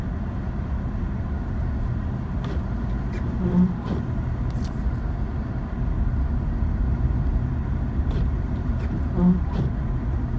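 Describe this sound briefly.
GMC Sierra pickup driving on a snow-covered road, heard from inside the cab: a steady low engine and tyre rumble.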